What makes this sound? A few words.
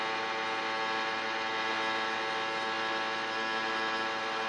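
blind motor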